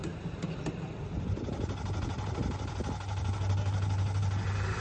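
A small engine running steadily with a low hum, growing louder over the last couple of seconds.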